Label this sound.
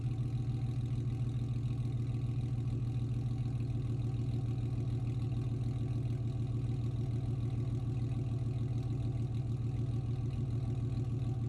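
car exhaust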